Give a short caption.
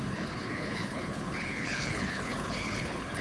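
Steady rumble of passing road traffic, with a few faint, high, short calls of a hamerkop over it, some of them falling in pitch.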